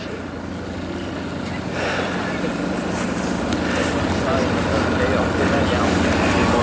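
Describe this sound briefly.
A steady low motor hum, growing louder, with indistinct voices of people nearby.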